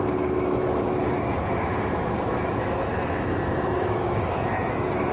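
A distant, steady engine drone with faintly wavering pitch, a little louder about half a second in.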